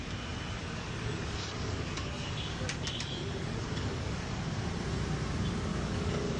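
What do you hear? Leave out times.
Potato chips deep-frying in a large iron kadai of oil: a steady sizzle over a low rumble.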